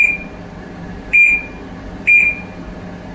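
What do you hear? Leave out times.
Panasonic commercial microwave oven.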